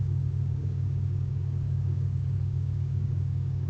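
A steady low-pitched background hum, constant in pitch and level, with no other distinct sounds.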